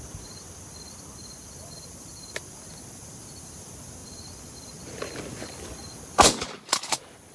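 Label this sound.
shotgun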